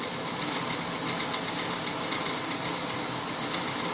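Microwave oven running at full power: a steady low hum.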